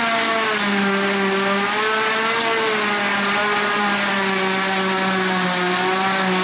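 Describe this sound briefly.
Claas Jaguar 970 forage harvester chopping thick grass: a loud, steady machine whine with a slowly wavering pitch over a rushing noise.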